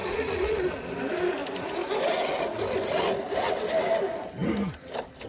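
Small electric motor and gearbox of an RC scale crawler whining, the pitch wandering up and down with the throttle as it crawls.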